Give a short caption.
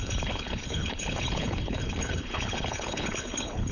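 Gravel bike rolling fast down a rocky dirt singletrack: tyres crunching over dirt and stones, with a continuous rattle and clatter of knocks from the bike jolting over the rough ground.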